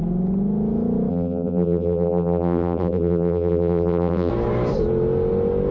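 Shelby GT500's supercharged V8 pulling hard under full-throttle acceleration, heard from inside the cabin. The pitch climbs steadily, and the dual-clutch gearbox snaps through quick upshifts about two and a half seconds in and again about four and a half seconds in.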